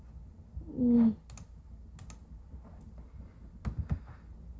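Scattered sharp clicks of a computer mouse and keyboard, with a short hummed vocal sound about half a second in.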